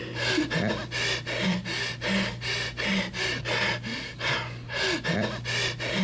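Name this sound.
breathing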